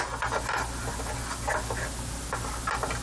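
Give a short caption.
Irregular small metallic clicks and taps of fingers and a nut working on a screw inside a metal amplifier chassis, as a nut is fiddled into place. A steady low hum runs underneath.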